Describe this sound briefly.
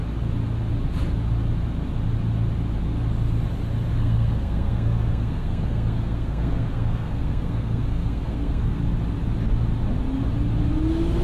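Inside a Nankai 2200 series electric train.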